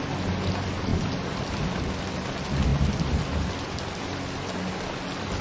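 Steady rain falling, with a low rumble of thunder about two and a half seconds in.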